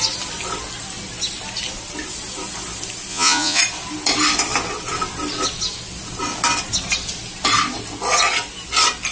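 Steel spoon scraping and clinking against a nonstick kadai as fried cashews and almonds are scooped out of hot ghee, over a faint sizzle. After a quiet start come a handful of sharp clinks, the loudest about three and a half seconds in.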